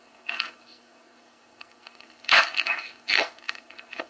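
A knife cutting into a block of dense foam on a wooden bench: a short, faint scrape, then two sharp, loud chopping knocks under a second apart.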